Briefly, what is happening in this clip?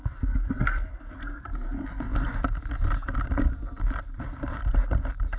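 Water splashing and sloshing as a hooked trout thrashes in a landing net at the shoreline, with knocks of the net frame, over a steady low rumble of wind on the microphone.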